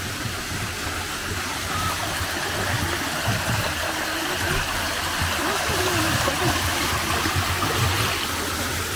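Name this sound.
weir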